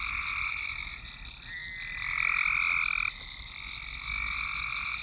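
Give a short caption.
A chorus of frogs calling over and over.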